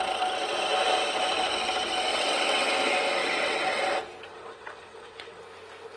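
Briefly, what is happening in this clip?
A 1/8-inch parting tool cutting into a spinning wooden spoon blank on a wood lathe.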